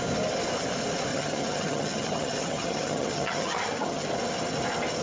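Loud, steady hiss of steam escaping from rebuilt Bulleid light Pacific 34046 Braunton standing in the station, most likely its safety valve blowing off with the boiler at full pressure. A couple of faint knocks come about three seconds in.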